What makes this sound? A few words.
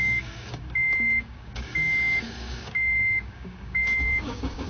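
car chime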